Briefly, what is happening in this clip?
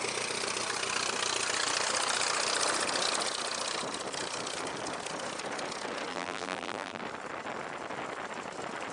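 Stampe SV4B biplane's four-cylinder de Havilland Gipsy Major engine idling steadily on the ground, just after starting, with the rush of the propeller wash.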